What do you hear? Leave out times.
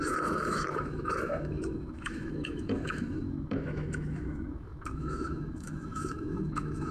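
Close-up eating sounds of chicken leg and rice eaten by hand: wet chewing and lip smacking with many small clicks, and fingers scraping rice across a plate.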